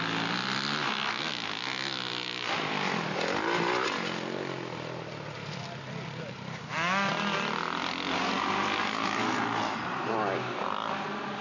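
Dirt bike engines revving on a motocross track, the sound swelling twice, about two seconds in and again about eight seconds in, the pitch rising and falling with the throttle.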